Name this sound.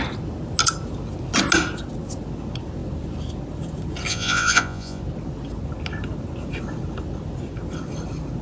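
sewing machine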